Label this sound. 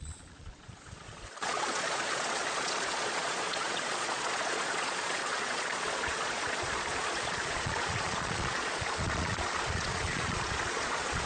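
brook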